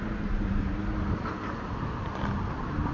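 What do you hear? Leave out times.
Road traffic at an intersection: cars driving past with a low rumble of engines and tyres.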